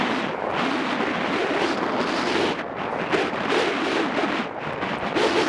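Skis carving and scraping on packed snow during a giant slalom run, mixed with wind rushing over the skier's camera microphone; a steady rough noise that rises and falls through the turns.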